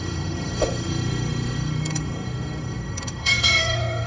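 Steady city road-traffic rumble. Over it come a few sharp clicks and then, a little past halfway, a single metallic clang that rings on for about a second.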